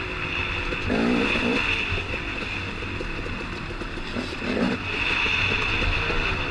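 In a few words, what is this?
dirt bike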